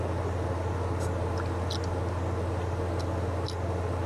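Steady low background hum with a few faint, short clicks from eating: mouth smacks and a wooden spoon stirring soup in a steel pot.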